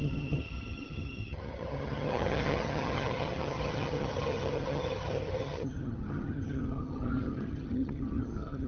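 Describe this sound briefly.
A series of passing trains with cuts between them.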